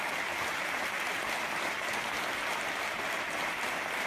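A large indoor crowd applauding steadily at the end of a speech, the clapping falling into a rough beat near the end.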